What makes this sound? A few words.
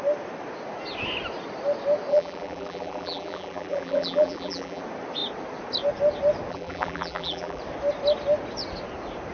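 hoopoe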